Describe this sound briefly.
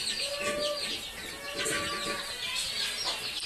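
Chickens clucking with short, repeated calls, over a dense, continuous high chirping of small birds.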